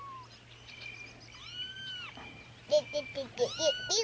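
Young kittens mewing: one thin, drawn-out mew about halfway through, then a quick run of short mews near the end.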